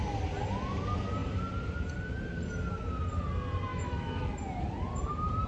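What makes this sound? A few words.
siren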